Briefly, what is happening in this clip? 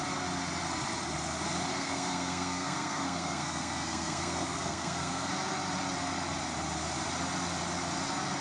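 Heavy diesel yard machinery running continuously: a wheel loader's engine and a waste-processing machine droning together.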